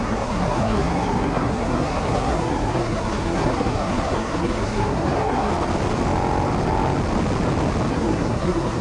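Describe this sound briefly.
KTM 1290 motorcycle running on the move, its engine note under heavy wind rush.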